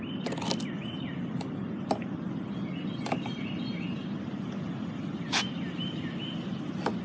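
A bird calls three times, each a short run of quick hooked chirps, over a faint low steady hum. Several sharp clicks or taps come in between, the loudest about five and a half seconds in.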